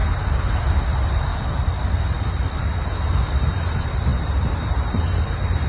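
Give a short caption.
Crickets trilling in a steady, continuous high-pitched chorus, with a low rumble underneath.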